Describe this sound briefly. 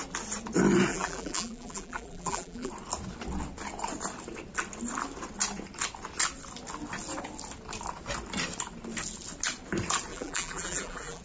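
Close-miked mouth sounds of a person eating rice and pork curry by hand: wet chewing and lip smacking in a steady run of small clicks.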